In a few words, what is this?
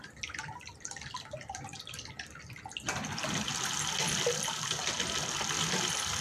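electric motor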